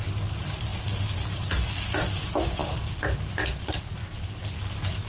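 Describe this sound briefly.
Sliced onions, chillies and garlic sizzling in a non-stick pan with tamarind water, stirred with a wooden spatula, over a steady low hum.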